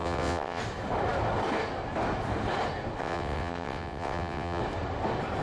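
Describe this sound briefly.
Meitetsu electric train running along the line, heard from inside the front of the car: a steady running noise with frequent sharp clicks of the wheels over the rails.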